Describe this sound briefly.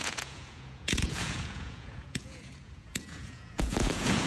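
Aerial fireworks display: shells bursting overhead with sharp bangs at irregular intervals, heavy single bangs between dense clusters of quick cracks.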